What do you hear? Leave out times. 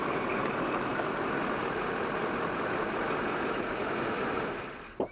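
Chevrolet Silverado 3500 HD pickup towing a horse trailer.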